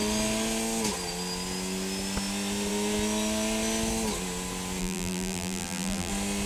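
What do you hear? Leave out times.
VW Funcup race car engine heard from inside the car.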